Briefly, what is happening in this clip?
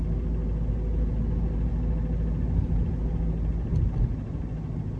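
Car driving along.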